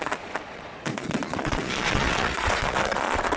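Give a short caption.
Aerial fireworks display: a dense, unbroken run of bangs and crackling shells.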